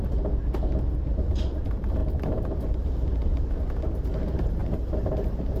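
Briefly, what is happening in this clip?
Shonan Monorail 5000 series suspended monorail car under way, heard from inside: a steady low rumble of its rubber-tyred bogies running in the overhead track beam.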